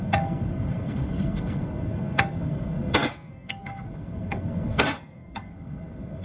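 Hammer blows on a punch set against a rivet head: about five sharp metallic taps, a second or two apart, each with a short ring. The rivet is stubborn and is not driving out easily.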